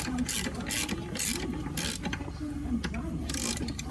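Hand socket ratchet on a long extension clicking in short strokes, about two clicks a second, as the transmission mount bolts on the crossmember are snugged down.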